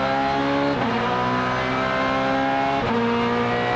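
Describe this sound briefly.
Ferrari F430 GT race car's V8 engine at full throttle.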